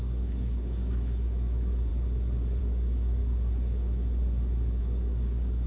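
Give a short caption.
Steady low hum of background room noise.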